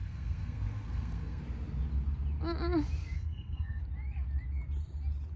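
Wind noise on the microphone, a steady low rumble, with faint short bird chirps in the second half and a brief hummed 'mm' from a woman about two and a half seconds in.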